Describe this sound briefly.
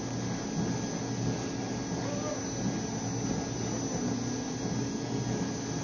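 Build-A-Bear stuffing machine's blower motor running continuously while fluff is blown into a plush bear: a steady rush of air with a thin high whine and a low hum, unchanging throughout.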